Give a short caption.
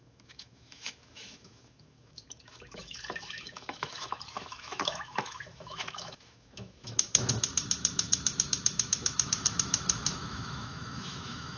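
Gas stove burner lit.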